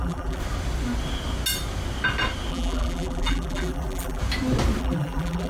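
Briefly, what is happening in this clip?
Cookware clatter: a few light clinks.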